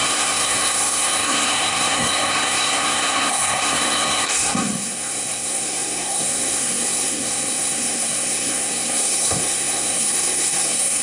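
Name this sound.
airbrush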